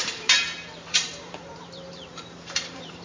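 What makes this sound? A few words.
skimmer on pot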